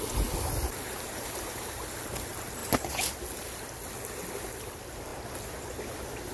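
Shallow river flowing steadily over its bed, a continuous rushing of water. A single sharp click about three seconds in.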